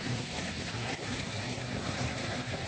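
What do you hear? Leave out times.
Water splashing and trickling steadily into a swimming pool from a wall fountain spout, over a low steady hum.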